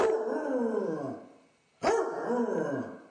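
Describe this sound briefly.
Basset hound baying.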